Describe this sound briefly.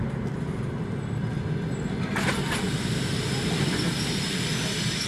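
Russian passenger coaches rolling slowly past along the platform as the train brakes to a stop.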